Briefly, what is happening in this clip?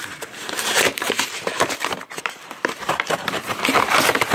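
Stiff plastic blister packaging on a toy's cardboard card crinkling and crackling as it is handled and opened.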